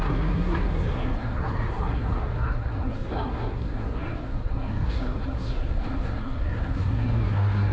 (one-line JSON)
{"title": "通化街, Da'an District - walking in the Street", "date": "2015-06-26 20:37:00", "description": "walking in the Street, Traffic noise, Various shops", "latitude": "25.03", "longitude": "121.55", "altitude": "17", "timezone": "Asia/Taipei"}